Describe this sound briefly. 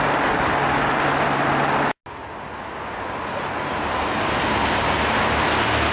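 A large peloton of racing bicycles passes at speed.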